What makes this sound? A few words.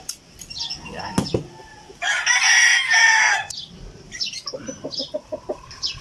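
rooster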